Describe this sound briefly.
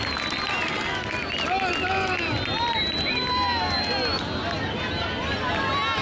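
A large crowd cheering and shouting, many voices overlapping, with scattered clapping.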